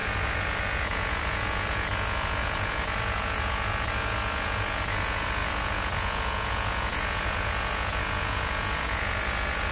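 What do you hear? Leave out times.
Steady, loud, deep rumble of vibration inside the Orion crew module's cabin while the rocket is still thrusting during ascent, with a constant hum of steady tones on top.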